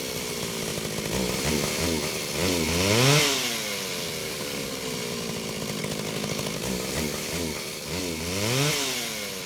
heiligenhaus - am steinbruch - motorsäge
mittags im frühjahr 07, zerteilen von baumscheiben
soundmap nrw: social ambiences/ listen to the people - in & outdoor nearfield recordings